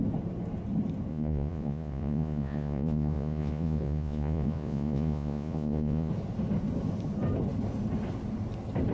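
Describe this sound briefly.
Steady low rumble of an express train running, heard inside the passenger car, with irregular knocks of the wheels over the track.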